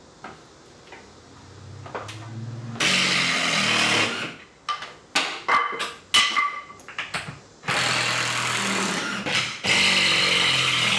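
Cordless drill running in two spells, one of about a second and a half and a later one of about four seconds, with short spurts and clicks between them, driving screws out of the ceiling.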